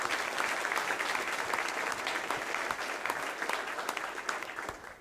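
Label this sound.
crowd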